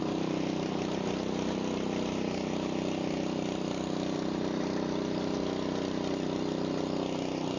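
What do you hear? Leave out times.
Viper 212 cc single-cylinder engine of an Earthquake Victory rear-tine tiller running steadily under load as the rear tines dig deep into garden soil.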